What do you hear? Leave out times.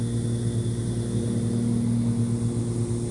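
Cabin drone of a Cessna 340's twin turbocharged piston engines and propellers in flight.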